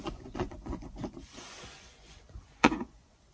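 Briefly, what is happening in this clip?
Crosshead screwdriver driving the screws of a Range Rover P38 centre console lid hinge rail.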